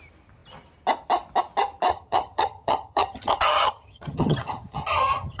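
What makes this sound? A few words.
chicken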